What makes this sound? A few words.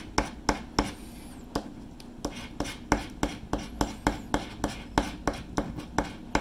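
scratch card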